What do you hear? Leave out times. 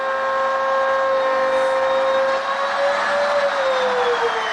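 Handheld router cutting aluminium sheet along a straightedge: a steady high whine over cutting noise.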